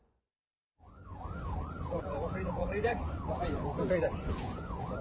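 An emergency-vehicle siren wailing up and down quickly, about two sweeps a second, starting about half a second in. Under it are a low rumble of street noise and voices.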